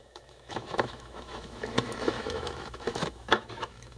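Doll packaging being handled as the doll is worked out of its box: a sharp click at the start, then rustling and scattered clicks and taps.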